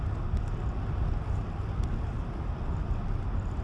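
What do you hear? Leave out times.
Wind buffeting the microphone while riding a bicycle: a steady low rumble of rushing air, with a few faint clicks.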